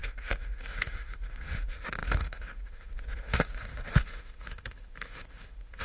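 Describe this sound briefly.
Leaves and branches rustling and scraping as someone climbs and shifts in a tree canopy, with many sharp twig cracks and snaps.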